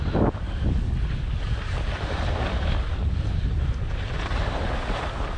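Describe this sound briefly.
Wind buffeting the microphone while skiing downhill, a steady low rumble. Over it.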